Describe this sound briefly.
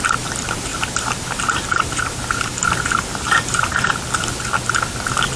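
An animal eating from a plastic dish right at the trail camera.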